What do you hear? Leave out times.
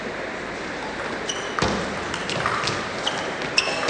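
Table tennis rally.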